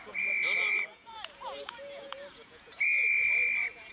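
A referee's whistle blown twice: a steady, shrill blast of under a second just after the start, then a second one of about the same length near the end, signalling a stop in play and then the restart.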